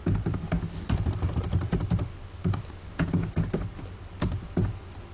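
Typing on a computer keyboard: irregular key clicks, a few a second, with pauses between them.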